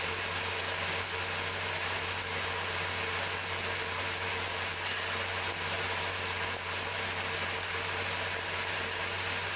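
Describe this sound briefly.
434 ci small-block Chevrolet V8 racing engine idling steadily on an engine dyno, with no revving.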